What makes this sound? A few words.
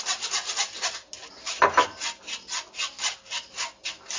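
sieve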